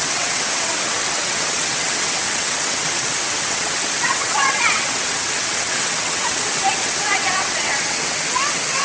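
A waterfall's steady rush of falling water. Faint voices call out about halfway through and again near the end.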